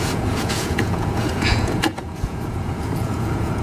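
Plastic headlight assembly being handled and its bulb socket twisted loose at the back of the housing, with light scrapes and one sharp click about halfway through, over a steady low background rumble.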